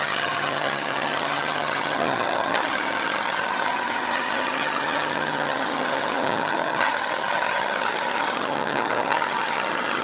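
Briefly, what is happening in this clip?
Engine of a heavy six-wheel-drive log truck, loaded with logs, working hard as it climbs a muddy track.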